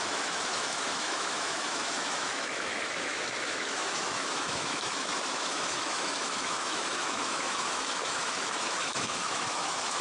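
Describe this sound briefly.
Stream water rushing steadily through a narrow rock channel, with a few brief sharp clicks.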